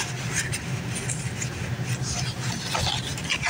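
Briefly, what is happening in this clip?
Trading cards being slid into the plastic pocket pages of a card binder.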